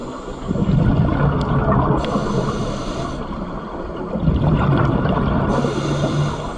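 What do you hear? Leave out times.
Scuba regulator breathing heard underwater.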